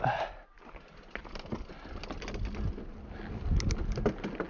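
Mountain bike riding down a wet, rough trail: tyre noise and the rattle of the bike, with many small knocks, under wind rumble on the microphone, getting louder near the end. A short loud sound right at the start.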